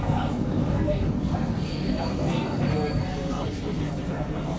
somewhere between Chop and Uzhhorod - Transcarpathian elektrichka ride
Taking a regional commuter train from Uzhgorod to Chop
Ukraine, 1 December